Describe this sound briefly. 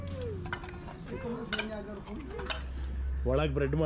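Light clinks and scraping on a steel plate as bread is torn and dipped in sauce, amid bursts of people's voices and a low steady hum.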